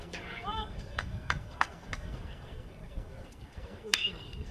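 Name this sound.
baseball crowd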